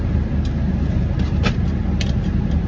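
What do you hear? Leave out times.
Steady low hum of a car idling, heard inside the cabin. Over it come scattered light clicks and knocks as plastic drink cups and a tumbler lid are set down and handled.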